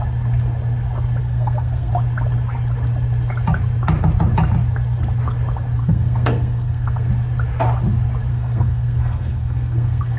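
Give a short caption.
Thick sweetened condensed milk poured from a can into a cast-iron Dutch oven of pork cooking in lard.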